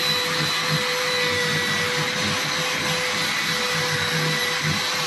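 Handheld electric drill running steadily at full speed with a wood drill bit, boring through a wooden flush door: a steady motor whine over a loud hiss that winds down near the end. The bit is too small for the hole, so the drill is wobbled around to widen it.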